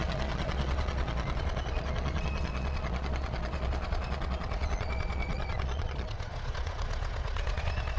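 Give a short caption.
A 1948 John Deere B's two-cylinder engine is popping in a fast, steady rhythm as it works under load pulling a three-bottom plow.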